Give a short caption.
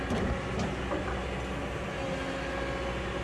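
Kobelco excavator's diesel engine running steadily as it digs the hillside.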